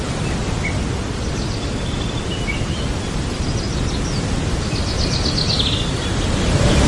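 Woodland ambience: a steady rushing background noise with a few faint bird chirps and a short, rapid bird trill past the middle. The rushing grows louder near the end.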